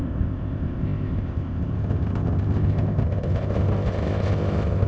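Antares 230+ rocket climbing on its first-stage engines: a steady low rumble with a rough crackle that grows stronger after about a second and a half.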